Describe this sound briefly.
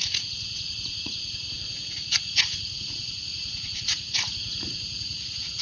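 Insects trilling steadily in the background, with short, scattered clicks and scrapes of a kitchen knife cutting through fresh fruit as it is peeled and sliced by hand.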